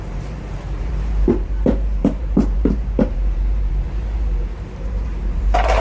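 Five sharp knocks in quick succession, about three a second, then a brief scraping rustle near the end, over a steady low rumble.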